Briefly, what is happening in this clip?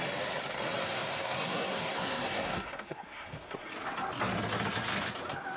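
Electric deck winch running under load as a sheet is winched in.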